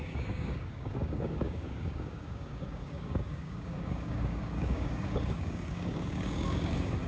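Steady low rumble of a moving vehicle's engine and road noise while driving through city traffic, with a few small knocks and clicks.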